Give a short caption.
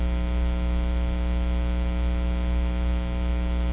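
Steady electrical buzz on the recording: a constant mains-type hum with a ladder of evenly spaced overtones and no change in pitch or level.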